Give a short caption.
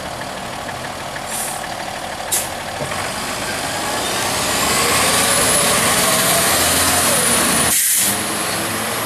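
Fire truck pulling out with its diesel engine running, its siren first sweeping up loudly.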